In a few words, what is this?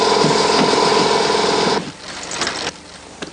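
motor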